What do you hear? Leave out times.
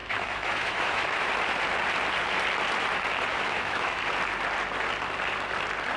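Audience applauding: a few scattered claps.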